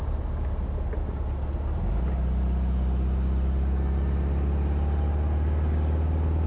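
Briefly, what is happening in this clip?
A 1954 Volkswagen Beetle's 36 hp air-cooled flat-four engine running under way.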